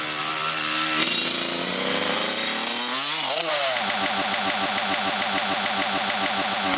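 Small dirt bike engine revving. About three seconds in, the pitch dips and then climbs again, and after that the engine holds high revs while the rider keeps the bike up on its back wheel in a wheelie.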